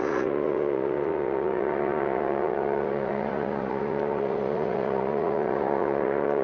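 Helicopter in flight, a steady hum of layered rotor and turbine tones that grows slightly louder near the end.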